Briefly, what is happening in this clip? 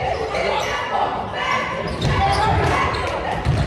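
Basketball being dribbled on a hardwood gym floor while sneakers squeak briefly on the court a few times, over crowd chatter ringing in a large hall.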